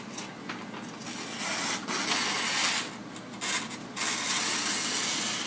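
Scissors sliding through a sheet of wrapping paper with a rushing, rustling sound. The cut starts about a second in and comes in three stretches, with short pauses near the three- and four-second marks.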